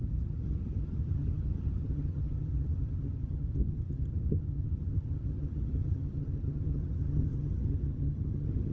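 Steady low rumble of a car driving on a wet, flooded road, heard from inside the cabin: engine and tyre noise.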